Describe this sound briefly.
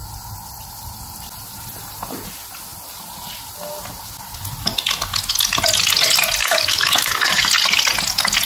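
Batter-coated bread pakora deep-frying in hot oil in a pan.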